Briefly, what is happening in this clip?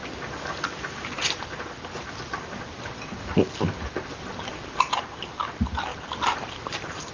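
Close-up eating sounds: irregular crisp crunches and chewing as boneless fried chicken is bitten, with noodles being slurped.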